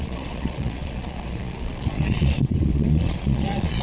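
Hooves of a Clydesdale heavy horse thudding on dry, loose tilled soil as it walks pulling a plough, with scattered knocks and a louder knock about two and a half seconds in.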